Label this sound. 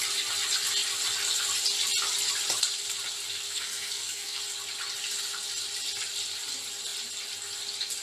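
water tap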